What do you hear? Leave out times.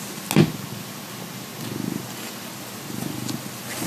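Domestic cat purring close up, a soft low pulsing in the rhythm of its breathing.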